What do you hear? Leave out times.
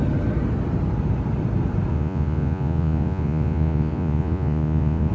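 Steady cabin noise of a Boeing 737 MAX 8-200 airliner in flight: a constant rumble of engines and rushing air.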